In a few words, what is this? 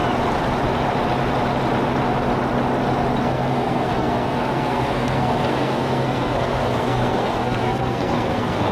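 outboard motor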